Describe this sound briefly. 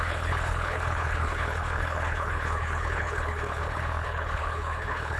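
Fiat 480 tractor's three-cylinder diesel engine running steadily under load while pulling a tillage implement.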